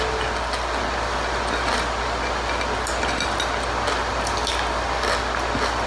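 Fingers picking at crispy fried chicken strips on a plate, with scattered small clicks and crackles, over a steady low hum.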